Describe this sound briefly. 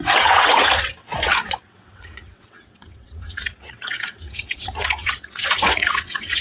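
Hands sloshing and splashing muddy red-dirt water in a plastic tub.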